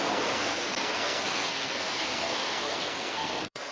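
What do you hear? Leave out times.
Steady rushing of the Rhine's fast current along the embankment, an even hiss without rhythm.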